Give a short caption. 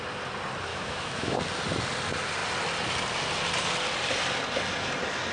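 A car driving past.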